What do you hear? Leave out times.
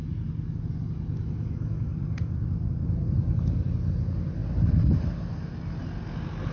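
Distant helicopter in flight.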